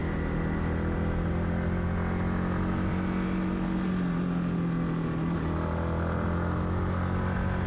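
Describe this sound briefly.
Yamaha MT-15 V2's single-cylinder engine running under way.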